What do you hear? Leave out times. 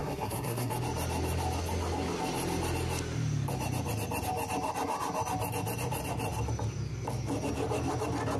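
Sandpaper rubbing back and forth on a wooden slingshot fork clamped in a vise, in repeated scraping strokes.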